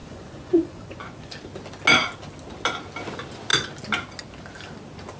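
Forks and spoons clinking and tapping against plates as people eat, in a few scattered clicks; the loudest comes about one and a half seconds in.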